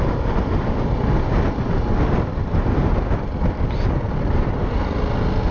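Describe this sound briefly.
Motorcycle engine running at road speed, its pitch climbing as it accelerates through the gears.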